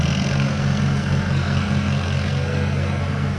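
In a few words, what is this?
machine hum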